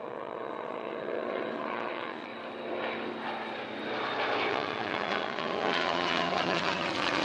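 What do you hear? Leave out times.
Douglas AD-4N Skyraider's 18-cylinder twin-row radial engine (Wright R-3350) and propeller running at display power as the aircraft flies past, the engine note falling in pitch as it goes by.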